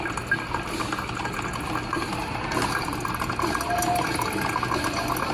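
Drip coffee maker brewing hot apple-cranberry cider: liquid trickling and dripping into the glass carafe, with many small irregular pops.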